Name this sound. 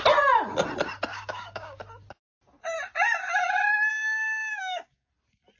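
rooster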